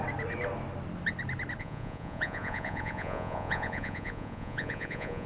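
Yellow-sided green-cheeked conure chick giving soft, quick chirps in short runs of four to six notes, several times over, from a just-fed chick settling toward sleep.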